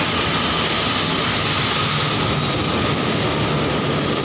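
WAP-4 electric locomotive and its passenger coaches running through the station at speed: a loud, steady rush of wheels on rails.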